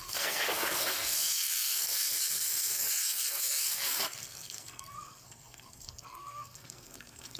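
Garden-hose spray nozzle jetting water onto a salmon on a wooden board to strip its scales: a loud, steady hiss of spray that cuts off suddenly a little past halfway. After that it is much quieter, with a short burst of spray again near the end.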